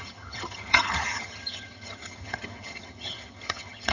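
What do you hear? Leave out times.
A metal spoon mixing minced meat and onion filling in an enamel bowl.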